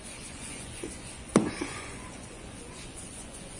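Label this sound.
dough handling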